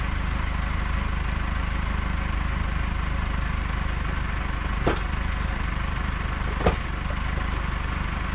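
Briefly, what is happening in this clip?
Tractor engine running steadily while a tractor-mounted post banger drives a wooden fence post, its weight striking the post top with a sharp bang.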